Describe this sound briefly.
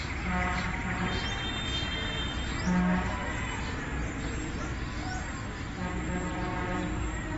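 Outdoor ambience: a steady high insect drone with scattered short bird chirps, and a few faint, brief pitched sounds low down, like distant voices.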